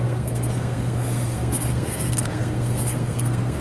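Pencil writing numbers on lined paper: faint scratching strokes, over a steady low hum.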